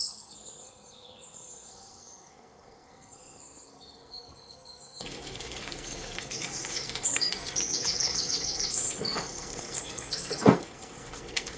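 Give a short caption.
Small birds chirping in short repeated phrases.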